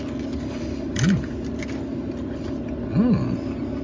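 Two short rising-and-falling "mm" hums from a man chewing a chicken nugget, about a second in and near the end, over a steady low hum inside a parked car's cabin.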